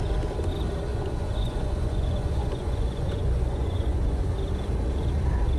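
Steady low rumble with faint, irregular insect chirping high above it.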